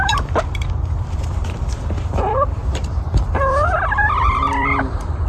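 Hens calling while they feed: a drawn-out, wavering call at the start, a short one midway, and a longer one about three and a half seconds in.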